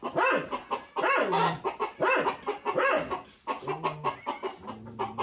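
A chicken clucking: four loud calls about a second apart, each rising and falling in pitch, followed by two short low tones.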